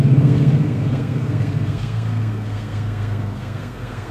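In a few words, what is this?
rumble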